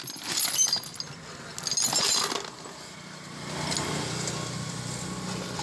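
Loose metal spray-pump parts clinking and rattling as they are handled, in two short bursts in the first half. About four seconds in, a steady low engine drone starts and carries on.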